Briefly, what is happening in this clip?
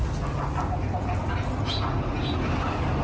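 Barred Pekin bantam chickens making soft, scattered clucks and short chirps over a steady low background hum.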